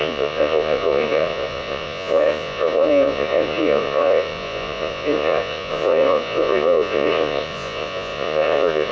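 NOAA Weather Radio broadcast voice reading a winter weather advisory, heard through a Reecom weather alert radio's small speaker.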